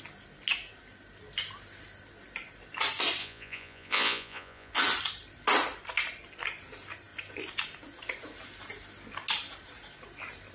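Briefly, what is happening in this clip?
Close-miked eating sounds.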